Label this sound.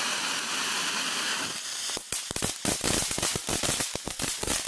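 firework fountain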